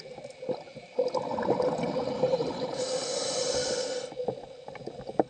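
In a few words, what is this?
scuba breathing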